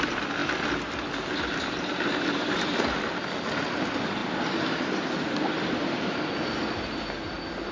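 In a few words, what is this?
machinery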